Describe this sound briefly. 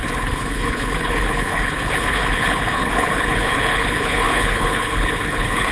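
KTM 690 single-cylinder motorcycle engine running steadily under load on a steep, rocky climb, with a few short knocks. Wind buffets the helmet-mounted microphone with an uneven low rumble.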